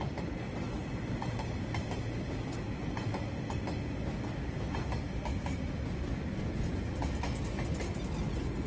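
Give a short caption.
TasRail freight wagons, container flats and empty log flats, rolling past: a steady rumble of steel wheels on the rails, with frequent clicks as the wheels pass over rail joints.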